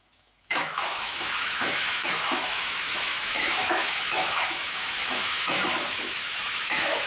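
Chicken and masala sizzling in a steel pan, starting abruptly about half a second in, while a spatula stirs and scrapes through it with taps against the pan at irregular intervals. A single click comes just before the sizzle.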